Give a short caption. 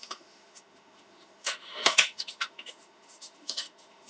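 Hands opening a small box and its packaging: scattered clicks, taps and short crinkling rustles.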